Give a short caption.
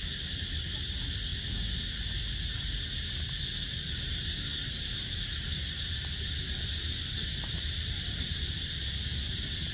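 Insects droning steadily at a high pitch, over a low rumble.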